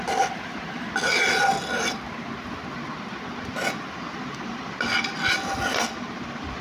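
A metal spoon scrapes cooked, crumbly flour dough out of a pan into a steel bowl, with metal clinking and ringing. The scrapes come in separate strokes: the loudest about half a second in, and a group of sharper scrapes about four and a half seconds in.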